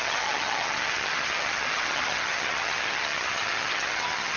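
Large audience applauding steadily, a dense wash of many hands clapping.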